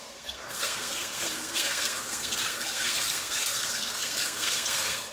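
Water running steadily from a kitchen tap, starting about half a second in and stopping just before the end.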